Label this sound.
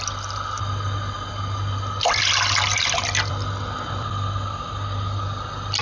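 water pouring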